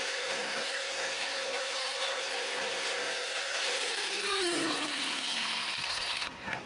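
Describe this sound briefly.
Angle grinder grinding a steel karambit blade.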